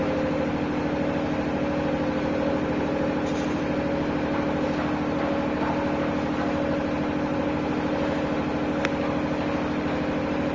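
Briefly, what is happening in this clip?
Steady machine hum, like a motor or engine running at a constant speed, with a few faint clicks.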